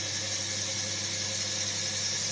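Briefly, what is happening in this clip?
Friction test machine running under rising load: its electric motor spins the test ring against the loaded block with a steady low hum and a high hiss. It runs smoothly without seizing as the pressure is raised.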